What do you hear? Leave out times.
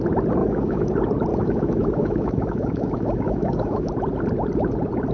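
Steady bubbling water ambience of an aquarium tank, a dense fizzing over a low hum, unchanging throughout.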